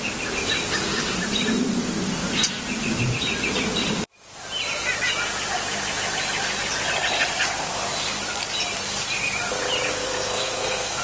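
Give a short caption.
Birds chirping and calling in overlapping short calls.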